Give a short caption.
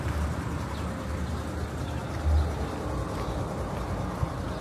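Wet city street ambience.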